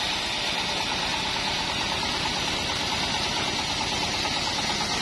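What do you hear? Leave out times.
Engine-driven homemade band sawmill running steadily while its band blade saws a timber slab lengthwise into boards.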